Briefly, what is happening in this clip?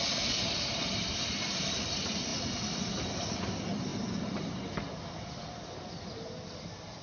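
15-inch-gauge steam locomotive Hurricane hissing steam and rumbling slowly over the rails. The hiss and rumble fade as the locomotive draws away.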